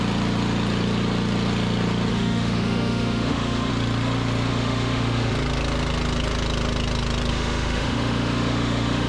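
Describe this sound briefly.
Poulan Pro snowblower engine running steadily, its note shifting now and then as the machine is pushed into heavy snow.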